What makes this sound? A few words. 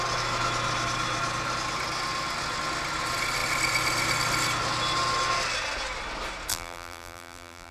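lathe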